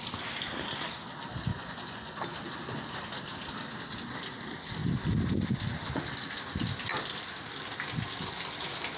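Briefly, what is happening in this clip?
Steady hissing background noise, over which a few dull knocks and two sharp metallic clicks are heard as the metal parts of a disassembled centrifugal pump are handled.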